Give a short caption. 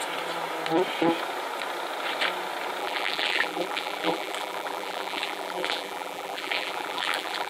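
Campfire of split wood crackling faintly, with scattered small pops.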